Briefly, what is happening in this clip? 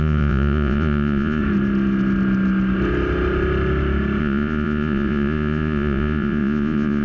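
Motorcycle engine running at road speed, its pitch rising and falling in smooth sweeps as the throttle opens and closes through the bends.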